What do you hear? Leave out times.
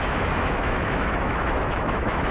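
Wind noise from riding a bicycle, rushing loudly and steadily over the camera's microphone with heavy low buffeting.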